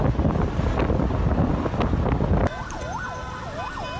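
Low rumbling noise with wind buffeting the microphone and scattered crackles, which cuts off abruptly a little over halfway through. Then an emergency vehicle siren in a fast wail, rising and falling about twice a second over a quieter background.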